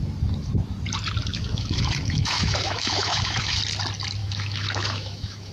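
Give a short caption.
Irregular splashing and sloshing of shallow muddy water as a person wades through it and works a bamboo fish trap in the water.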